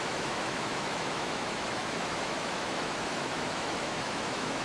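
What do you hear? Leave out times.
Steady rushing of a swollen, silt-laden river in flood, a loud unbroken noise of fast water.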